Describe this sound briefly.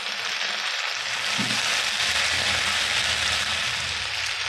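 Onion, green peas and cubed chayote roots frying in oil in a nonstick wok, sizzling steadily with the occasional scrape and knock of a spatula stirring.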